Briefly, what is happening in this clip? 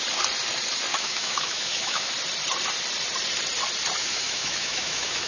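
Muddy floodwater rushing and churning as it pours into a storm-drain culvert, a steady wash of water noise mixed with rain.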